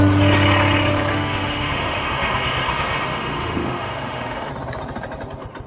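Vintage Ski-Doo Olympique snowmobile's two-stroke engine running, growing steadily fainter until it has almost faded out near the end.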